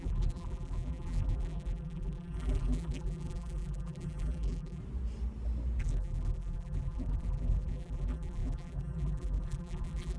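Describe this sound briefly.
A car's engine idling, a steady low rumble heard inside the cabin, with light rustling of food packaging now and then.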